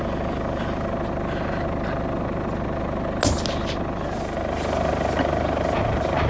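A single rifle shot about three and a half seconds in, sharp and very short, over the steady low hum of a vehicle engine idling.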